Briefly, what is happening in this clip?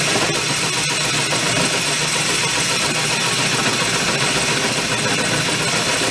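Atlas 618 (Craftsman 101) six-inch lathe switched on with a click.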